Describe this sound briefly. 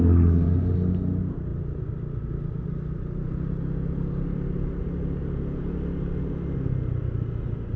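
A motor vehicle engine running steadily while travelling along a road.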